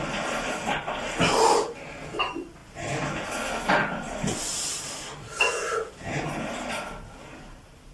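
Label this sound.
breathing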